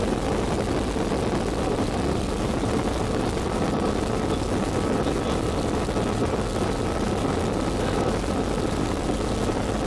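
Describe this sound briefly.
Cabin noise of an Airbus A320-family airliner on its takeoff roll: the jet engines running at takeoff power as a steady, loud rush, with a faint steady whine above it.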